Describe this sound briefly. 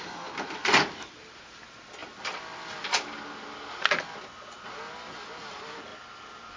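VHS cassette pushed into a Sharp VCR.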